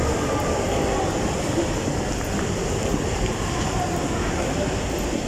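Steady background din of a busy shopping-mall concourse: an even low noise with no distinct events, with faint voices in it.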